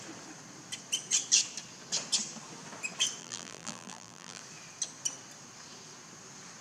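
Infant macaque giving a run of short, high-pitched squeals as its mother grabs and drags it. The squeals begin about a second in, come thick and fast for a couple of seconds, then thin out and stop about five seconds in.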